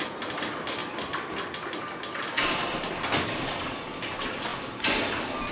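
Ryobi One+ garage door opener running on mains power, moving the door with a rapid clicking rattle and a faint whine, the "extra whining" of the opener when plugged in rather than on battery. Two louder clatters come about two and four and a half seconds in.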